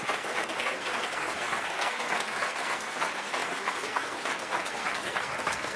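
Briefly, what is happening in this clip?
Audience applauding.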